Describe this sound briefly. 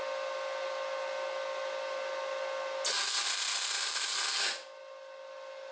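MIG welding torch laying a short tack weld.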